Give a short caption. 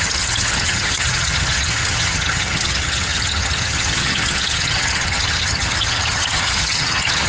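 Food sizzling in a frying pan.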